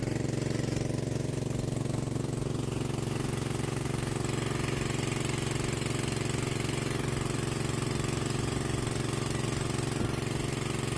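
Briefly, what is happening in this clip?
Small petrol engine of a portable irrigation water pump running steadily.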